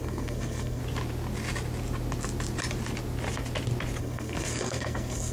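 Small cardboard toy boxes being handled and opened by hand: light clicks and rustles that grow more frequent from about two seconds in, over a low steady hum.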